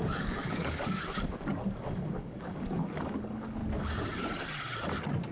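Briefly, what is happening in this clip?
Wind buffeting the microphone over a low rumble.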